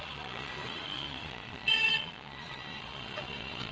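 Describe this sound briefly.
Steady city traffic noise heard from inside a car crawling through traffic.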